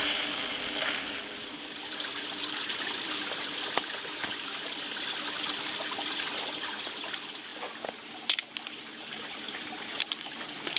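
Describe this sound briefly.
Chicken and cabbage sizzling steadily in a cast-iron skillet. A utensil stirs and scrapes through the food.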